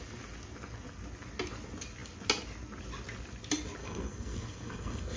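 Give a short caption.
Metal spoon stirring chicken drumsticks and gizzards in a metal pan of simmering adobo: irregular clinks and short scrapes of the spoon against the pan over a steady sizzle.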